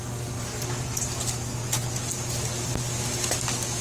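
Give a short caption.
Grapevine leaves and dry bark rustling and crackling as a kitten claws and bites at them.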